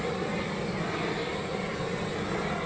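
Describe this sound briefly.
Handheld gas blowtorch burning steadily as it sears chicken pieces on a charcoal-style grill.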